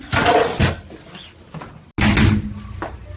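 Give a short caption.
Someone pounding on a panelled door with a fist, in three bursts of rapid knocks.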